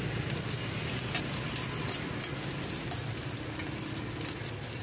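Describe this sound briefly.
Cubes of rice-flour cake and eggs sizzling in oil on a flat pan, with metal spatulas scraping and clicking against the pan as they are turned and chopped. A low steady rumble runs underneath.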